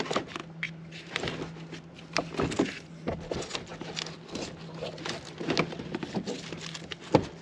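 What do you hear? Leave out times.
A car battery being worked down into its tray: irregular knocks, clicks and scraping of the plastic battery case against the tray and its fabric insulating sleeve. A steady low hum runs underneath.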